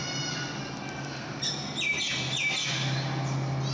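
Birds chirping in the background, with a short run of louder chirps about two seconds in, over a low steady hum.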